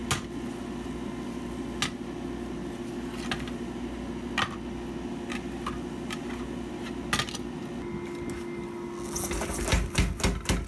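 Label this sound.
hammer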